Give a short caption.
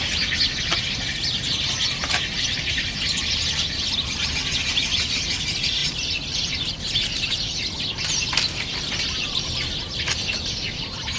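Birds chirping continuously in a dense chorus, with a few sharp knocks of bamboo poles being worked.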